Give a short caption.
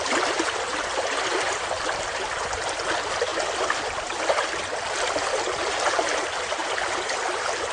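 Shallow river water flowing and burbling steadily.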